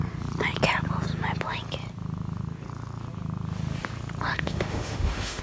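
A domestic cat purring right at the microphone, a steady low pulsing rumble that fades out near the end.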